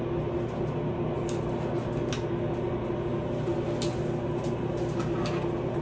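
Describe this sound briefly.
Utility knife and plastic smoothing card working vinyl wallpaper around fixture brackets: scattered small clicks and short scrapes, over a steady humming tone that lasts throughout.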